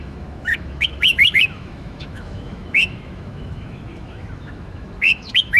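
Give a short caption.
Red-whiskered bulbul singing.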